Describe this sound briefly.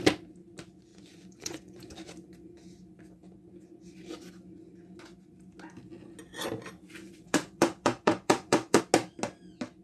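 Cutlery clinking and scraping against a plastic tub and baking tray as sliced beetroot is scraped out, in scattered knocks.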